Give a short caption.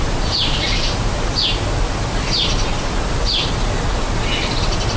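A bird chirping faintly in the background.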